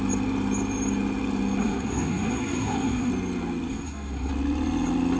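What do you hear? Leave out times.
Caterpillar D6R XL crawler bulldozer's diesel engine running under load, its pitch dropping and climbing back several times as the load changes.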